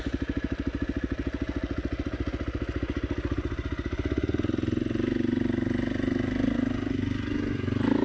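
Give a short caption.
KTM dirt bike's single-cylinder engine with an FMF exhaust, running at low to moderate revs and rising and falling with the throttle.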